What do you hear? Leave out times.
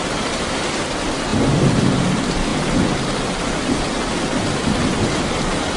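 Steady rain hiss from a thunderstorm, with low rolls of thunder coming several times.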